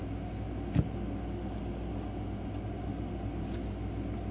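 A steady low mechanical hum, with faint rustles of trading cards being flipped and handled and a single sharp click about a second in.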